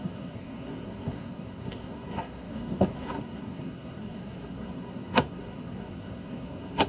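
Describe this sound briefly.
Scattered short clicks and knocks as screws are undone and a router template is taken off a solid wood guitar body.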